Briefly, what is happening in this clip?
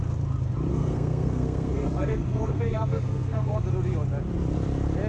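Motorcycle engine running steadily at cruising speed.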